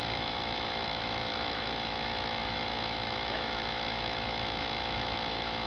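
Steady electrical hum with hiss, unchanging throughout.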